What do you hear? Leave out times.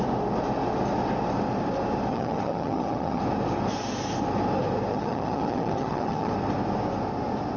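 A stationary Class 91 electric locomotive's cooling fans and equipment running with a loud, steady drone.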